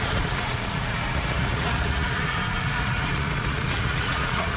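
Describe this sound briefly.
A boat's motor running steadily, with wind and water noise.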